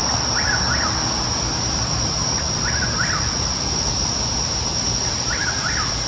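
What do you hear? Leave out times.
A nightjar.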